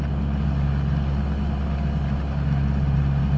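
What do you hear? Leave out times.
Piston engine and propeller of a single-engine light aircraft running steadily in flight, heard inside the cabin as a constant low drone.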